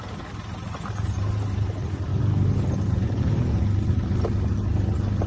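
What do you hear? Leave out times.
Benelli TRK 502 X adventure motorcycle's parallel-twin engine running while riding.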